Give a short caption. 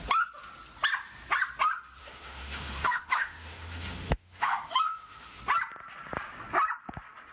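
Small dogs splashing through shallow water in a paddling pool and yipping and whining.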